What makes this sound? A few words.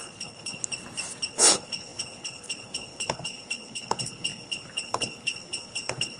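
gimbal motor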